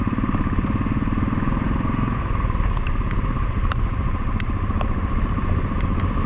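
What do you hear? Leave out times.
Motorcycle running as it climbs a hill road, with low wind rumble on the microphone throughout.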